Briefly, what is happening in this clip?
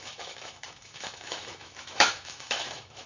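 Plastic packaging crinkling and rustling as it is handled and pulled open. Two sharp snaps stand out.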